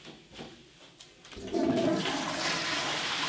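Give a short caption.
Toilet flushing.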